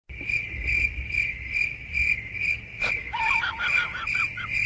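A cricket chirping: a steady high-pitched trill pulsing about twice a second. A few short rising squeaks sound over it about three seconds in.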